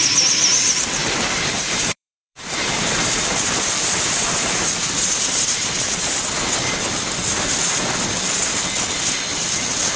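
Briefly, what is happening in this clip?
Helicopters running at close range: a loud, steady rush of turbine and rotor noise.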